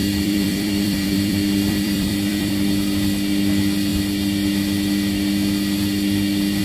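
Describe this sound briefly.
Sharp (Vestel) ES-GFB7145W front-loading washing machine turning its drum in a main-wash tumble.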